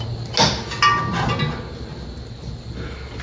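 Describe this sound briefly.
Scattered metallic clinks, knocks and short scrapes of hand tools and parts handled in a tractor's engine bay while a new belt is fitted to the alternator pulley, with quiet gaps between them.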